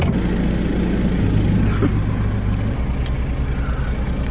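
Car cabin noise while driving: a steady low engine and road rumble heard from inside the car.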